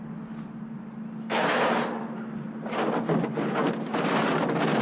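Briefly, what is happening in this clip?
Scrap pieces being handled and tossed into a pickup truck's ribbed bed: a string of knocks, clatters and scrapes.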